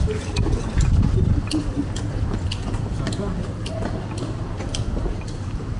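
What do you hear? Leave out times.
Footsteps on wet pavement, a steady run of short steps, over a low city rumble with indistinct chatter from passers-by.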